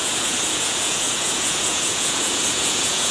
calm and monotone ambience at the border of the forest, São Sebastião da Grama - SP, Brasil - calm and monotone ambience at the border of the forest with intensification of insects in the ending
Arquivo sonoro de um vídeo que fiz enquanto gravava um macaco sauá no alto de uma embaúba.